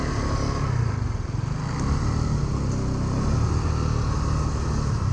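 Motorcycle running along the road at speed, with its engine and heavy wind rumble loud and steady.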